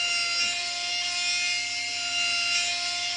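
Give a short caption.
Jeweller's electric rotary handpiece (micromotor) running with a steady high whine and a grinding hiss as it works a small gold piece.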